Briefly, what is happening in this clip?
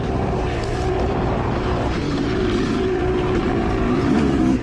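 2016 Yamaha YZ250X two-stroke dirt-bike engine under hard riding, its revs rising and falling constantly as the throttle opens and closes.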